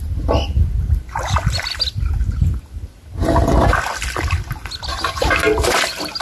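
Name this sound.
water splashing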